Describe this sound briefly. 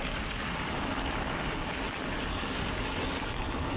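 Wind buffeting the microphone of a rider on a moving bicycle, a steady rushing noise with a few faint ticks.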